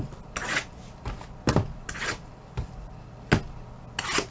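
Cardboard hobby boxes being handled and set down on a tabletop: about half a dozen separate knocks and short rustles at uneven intervals.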